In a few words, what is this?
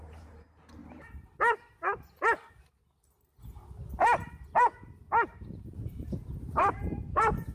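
dog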